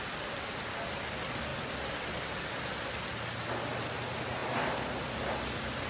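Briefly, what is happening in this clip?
Heavy tropical-storm rain pouring down steadily.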